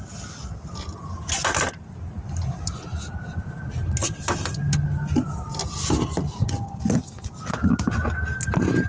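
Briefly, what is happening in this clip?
Phone handling noise: knocks, clicks and rubbing as it is moved against hoses and metal parts in an engine bay.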